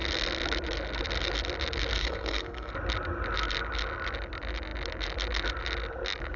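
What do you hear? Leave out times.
Riding noise from a bicycle-mounted camera: a steady deep wind rumble on the microphone and a rattle of clicks as the bike rolls over the road and pavement, with passing cars.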